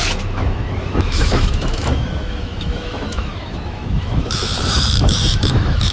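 A boat's outboard engines running, with a steady wind rumble on the microphone and several short bursts of hiss.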